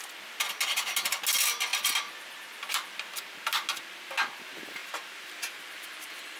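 A metal grill tool scraping and clinking against the cooking grate of a gas grill, followed by a series of single sharp clicks, about one every half second to second, as the burner control knobs are worked.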